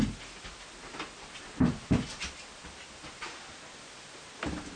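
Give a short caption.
Short, sharp knocks and thumps in small clusters.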